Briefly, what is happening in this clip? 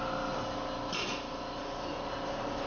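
Electric commuter train running, heard from inside the driver's cab: a steady hum of several tones.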